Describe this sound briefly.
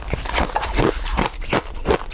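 Crushed ice being bitten and chewed in the mouth, close to the microphone.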